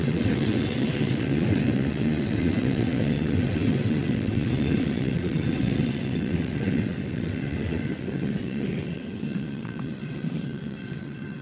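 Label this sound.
freight train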